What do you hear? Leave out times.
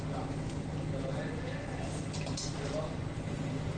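Cooked lamb chops being slid off a metal tandoor skewer into a stainless steel bowl: a few light clinks and scrapes of metal on metal, over a steady low kitchen hum.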